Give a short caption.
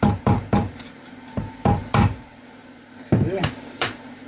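Quick runs of hammer taps on a tool against the alloy casing of a Zündapp KS600 gearbox, knocking a cover loose.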